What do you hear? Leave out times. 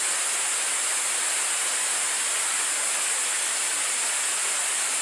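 Liquid-propellant staged-combustion rocket engine firing on a test stand: a loud, steady rushing noise of the exhaust.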